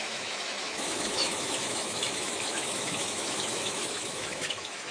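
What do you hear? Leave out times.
Running water and splashing in a plastic tub as a dog's coat is rinsed and scrubbed by hand; a steady rushing that shifts in level a few times.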